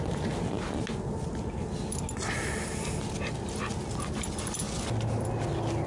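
American bully dogs making soft vocal sounds as a puppy noses at a dog lying in the grass, with a few small clicks early. About four and a half seconds in, a low, drawn-out growl-like sound begins and holds.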